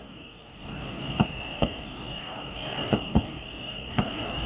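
Distant fireworks shells bursting: about six sharp bangs at uneven intervals, over a steady high-pitched whine.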